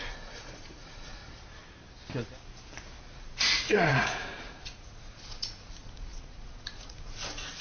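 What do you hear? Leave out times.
Scattered light metallic clicks and clinks from hand work with tools and fittings on a motorcycle engine.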